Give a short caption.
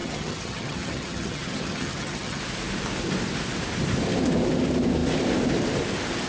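Steady rain from a thunderstorm, with thunder rumbling low.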